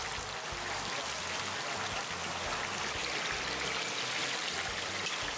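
Deep-frying: hot oil sizzling steadily in a large wok full of battered snacks.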